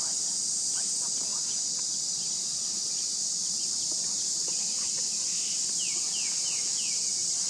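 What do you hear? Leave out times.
Steady, high-pitched chorus of insects, with scattered faint clicks underneath.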